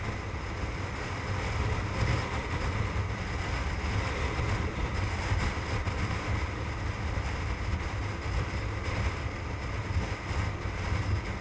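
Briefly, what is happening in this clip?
Wind rumbling on a motorcycle-mounted camera's microphone at highway speed, over the steady drone of the motorcycle and its tyres on the road.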